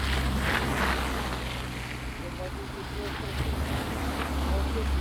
Moravska, Vinohrady, Prag - signals of pedestrian lights, passers-by. [I used Olympus LS-11 with binaural microphones Soundman OKM II AVPOP A3]
Prague-Prague, Czech Republic